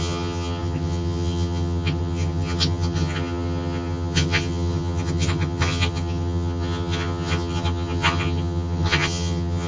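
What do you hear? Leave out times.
Scattered sharp clicks and snips of hand work on a small circuit board, with side cutters trimming component leads, over a steady low hum.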